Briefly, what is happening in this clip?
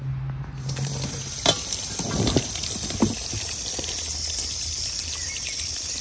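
Water from a garden standpipe tap running into a stainless steel colander of vegetables as they are rinsed, with vegetables knocking against the bowl.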